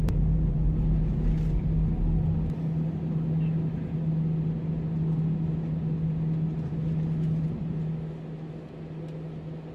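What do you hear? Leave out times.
Steady cabin drone of a jet airliner taxiing: engine hum and rush with a strong low steady tone.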